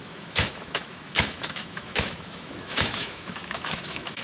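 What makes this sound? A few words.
bamboo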